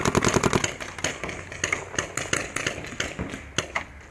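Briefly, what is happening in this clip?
Paintball markers firing: scattered single pops and short strings of shots.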